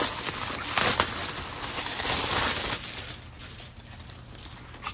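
Plastic packaging rustling and crinkling as a packaged zippered bag is handled and opened, busiest in the first three seconds and then quieter.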